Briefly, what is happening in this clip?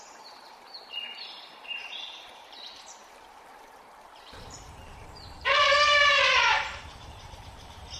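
Elephant trumpeting.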